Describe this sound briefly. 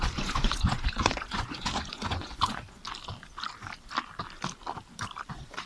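An American Paint horse's hooves crunching on a gravel road as it moves along, a steady run of irregular crunching steps.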